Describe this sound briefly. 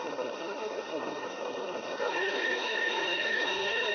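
The cooling fan of a Sefaspe 135E inverter MIG welder runs steadily throughout.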